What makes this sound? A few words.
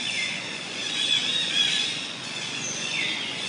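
animal calls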